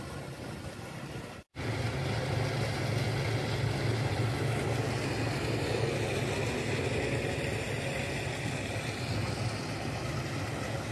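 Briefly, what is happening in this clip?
Steady low engine hum mixed with rushing water: a sand-pumping rig driving a sand-and-water slurry out through its discharge pipe.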